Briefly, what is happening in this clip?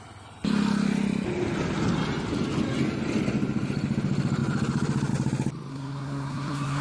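Road traffic: cars and motorcycles driving past on an asphalt road, engines and tyres coming and going.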